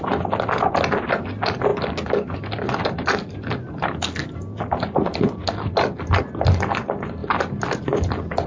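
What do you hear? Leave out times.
Close-miked wet chewing and slurping of seafood in thick spicy sauce, a dense run of quick mouth clicks and smacks.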